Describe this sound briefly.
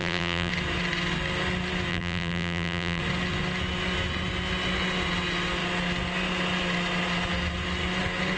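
Potato harvesting machinery running.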